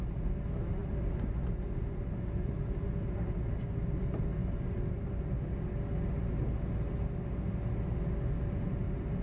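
Airbus A330 cabin noise while taxiing: a steady low rumble from the Rolls-Royce Trent engines, with a couple of constant hums running through it.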